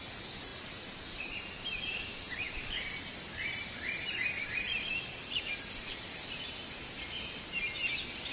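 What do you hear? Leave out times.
Nature ambience: a cricket chirping steadily in evenly spaced pulses, with birds singing in runs of quick descending notes.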